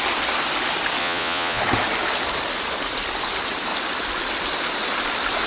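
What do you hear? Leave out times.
A pondless waterfall's water runs steadily over granite boulders into a gravel basin.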